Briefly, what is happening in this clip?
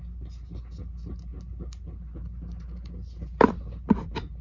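Metal Beyblade spinning on the plastic floor of a Zero G stadium, a faint steady scraping whir, broken by sharp clicks and knocks.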